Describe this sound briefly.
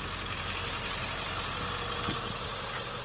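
2001 Ford Excursion's 7.3 L Powerstroke turbo-diesel V8 idling steadily, first a muffled low hum heard inside the cabin.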